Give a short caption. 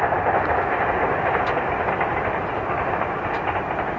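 A JR West 413 series electric multiple unit running along the line and moving away: a steady rumble of wheels on rail and running gear that slowly fades.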